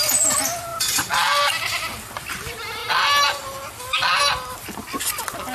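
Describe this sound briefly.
Mixed flock of chickens and guinea fowl calling: short loud calls one after another throughout, with clucking between them.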